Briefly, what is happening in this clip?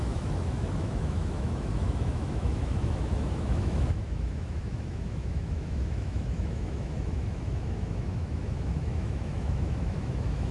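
Huka Falls: the Waikato River pouring through its narrow rock chute, a loud, steady rushing of white water.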